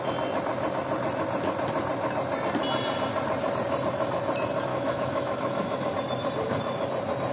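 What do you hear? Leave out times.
Motor-driven sugarcane juice roller press running steadily, its steel rollers turning as cane is crushed.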